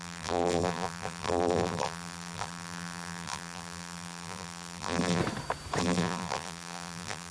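Small chainsaw being pull-started: the starter cord is yanked four times in two pairs, each pull a short rasping whirr, with small clicks from handling the saw between pulls. The engine does not catch.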